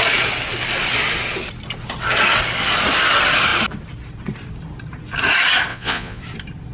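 Window curtains being pulled open by hand, the fabric rubbing and swishing as it slides. There are two long pulls of about two seconds each, the second stopping sharply, and a short one about five and a half seconds in.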